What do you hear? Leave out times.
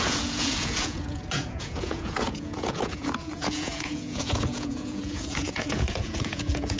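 Packing paper and plastic wrap rustling and crinkling as they are handled.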